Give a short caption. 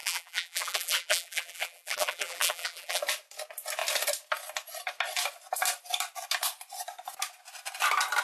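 Thin plastic drink bottle crinkling and crackling as it is squeezed and cut into with a Swiss Army knife blade, with many small clicks.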